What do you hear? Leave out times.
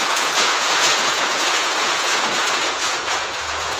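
Heavy rain pouring down, heard from under a corrugated metal roof: a steady, dense hiss.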